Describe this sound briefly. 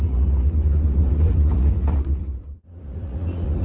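Mercedes-Benz OH 1626 bus on the move, a loud low rumble of engine and road.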